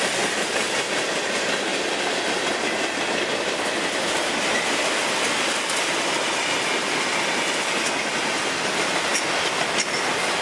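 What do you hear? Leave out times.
Freight cars, mostly autoracks, rolling past at steady speed, their steel wheels running on the rails in an unbroken, even rumble.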